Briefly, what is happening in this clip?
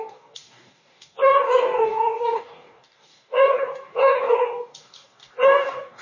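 Dog barking and yelping: a run of about eight short, high-pitched calls with short pauses between them.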